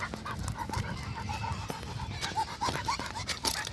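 A Rottweiler panting hard and fast, about four pants a second, over a low rumble.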